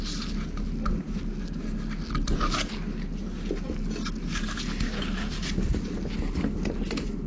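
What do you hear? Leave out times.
Small, irregular metal scraping and clicking of a thin pick tool prying at a screen seated deep in the bore of a sprayer pump head. A steady low hum runs underneath.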